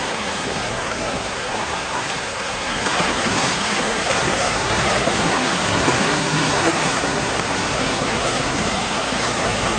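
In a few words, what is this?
rushing noise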